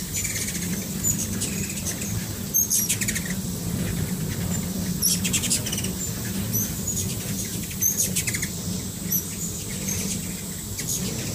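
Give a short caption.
Hummingbirds chittering at feeders: many short, high, squeaky chips and twitters, scattered irregularly, over a low steady hum.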